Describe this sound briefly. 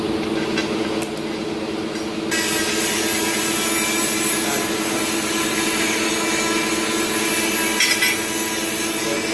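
Steady hum of running workshop machinery.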